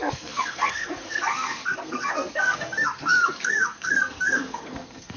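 Newborn puppy whimpering and squeaking during bottle-feeding: a rapid series of short rising-and-falling cries, several a second, thinning out near the end.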